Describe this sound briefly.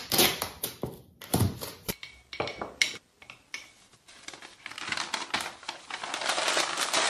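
Sheets of packing paper crinkling and rustling as cups are wrapped in them by hand, in irregular bursts with two longer stretches of steady crumpling.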